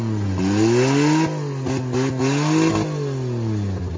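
Car engine, freshly jump-started, being revved up and down in repeated swells about every one and a half seconds to keep it running, then settling to a steady idle near the end.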